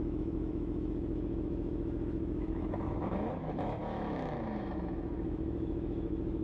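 Motorcycle engine idling steadily as it warms up. Between about two and a half and four and a half seconds in, another engine's pitch briefly swings up and down.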